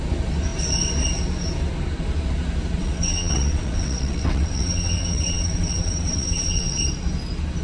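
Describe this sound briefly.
Class 73 electro-diesel locomotive under way, heard from the cab, running on its diesel engine with a steady low rumble.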